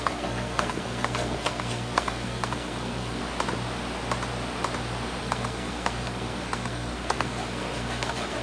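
Laptop keyboard clicking: sparse, irregular keystrokes over a low, evenly pulsing hum.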